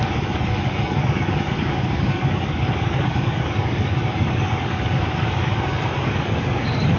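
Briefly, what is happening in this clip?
Motorcycle and car engines idling in a stopped traffic queue, a steady mechanical hum.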